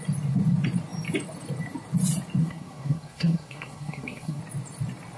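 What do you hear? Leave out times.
Moving passenger train heard from inside the coach: a steady low rumble with irregular knocks and rattles.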